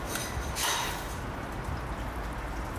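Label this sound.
pressure washer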